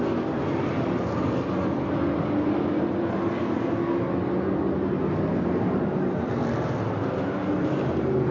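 A pack of Thunder Car stock cars racing on a short oval, many engines running together, their pitch rising and falling as the cars go through the turn.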